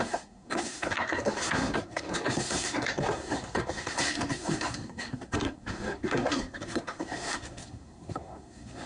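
Hermès paper shopping bag and cardboard shoe box being handled and opened: a busy run of paper crinkles, taps and scrapes with tissue paper rustling, thinning out near the end.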